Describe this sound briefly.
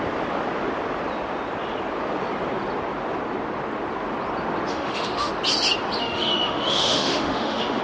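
Steady background hiss.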